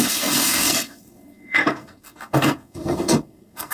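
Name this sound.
dishes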